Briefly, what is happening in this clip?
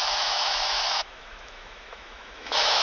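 P-SB11 spirit box hissing with steady radio static as it sweeps through radio frequencies.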